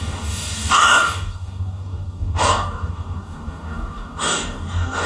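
A woman's sharp gasp about half a second in, followed by a few softer breaths, over a low steady hum.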